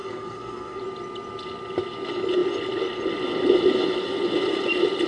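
African elephant wading and splashing in a waterhole: water sloshing and crackling, growing louder from about two seconds in.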